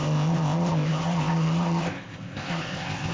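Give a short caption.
A long-handled flat blade scraping grass and dirt off a concrete sidewalk in quick repeated strokes.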